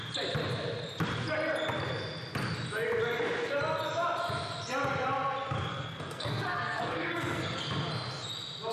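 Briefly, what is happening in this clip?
Basketball bouncing on a gym floor amid voices, echoing in a large gymnasium.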